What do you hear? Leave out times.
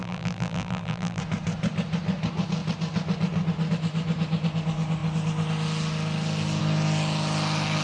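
Turbocharged diesel pulling-tractor engine, a production-based engine with a single turbocharger, on a run against the brake sled.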